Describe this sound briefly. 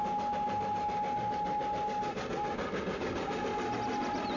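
Steam locomotive dressed as Thomas the Tank Engine running by with its coaches.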